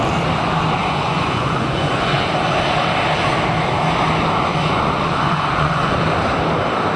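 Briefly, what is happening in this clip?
A departing airliner's engines, loud and steady.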